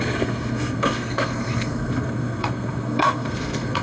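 Light clicks and knocks from handling a clear plastic project enclosure on a wooden base as it is turned around in the hands, about six irregular taps with the loudest a little after three seconds, over a steady low hum.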